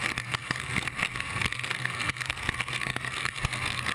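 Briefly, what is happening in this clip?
Steady rush of wind, rain and tyre spray from a car driving at highway speed on a rain-soaked road, heard from its hood, with a low steady engine hum underneath.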